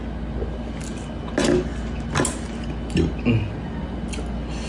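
Close-miked drinking and mouth sounds from someone sipping water out of a glass mug: a sharp click about one and a half seconds in, another just under a second later, then two soft, low gulps.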